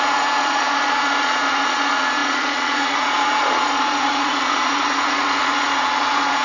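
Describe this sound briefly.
Heat gun blowing steadily with a constant motor hum, shrinking heat-shrink tubing over a crimped battery cable lug.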